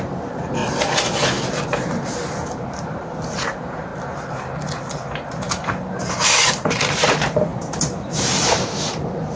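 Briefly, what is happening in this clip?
Paper pages of a thick hardcover book being turned and leafed through by hand, in irregular bursts of rustling.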